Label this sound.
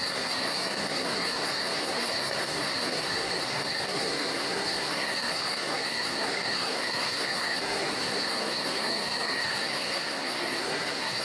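insects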